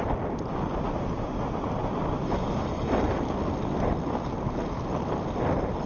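Wind buffeting the microphone of a camera on a road bike in motion: a steady low rush of noise.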